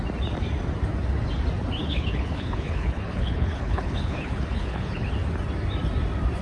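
Small birds chirping in short, scattered calls over a steady low outdoor rumble.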